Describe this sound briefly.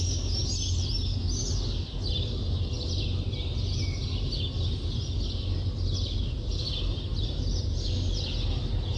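Many birds chirping continuously over a low, steady city rumble.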